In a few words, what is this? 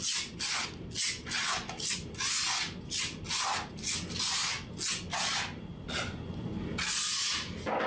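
putty knife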